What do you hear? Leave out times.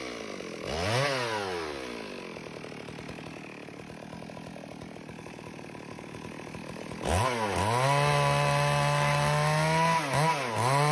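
Stihl MS 382 two-stroke chainsaw ripping lengthwise along a log at full throttle.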